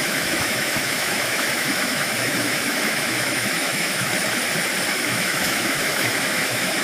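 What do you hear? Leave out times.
Stream water flowing, a steady even rush.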